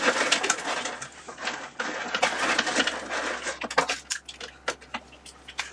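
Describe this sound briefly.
Oscilloscope probe leads being picked up and handled.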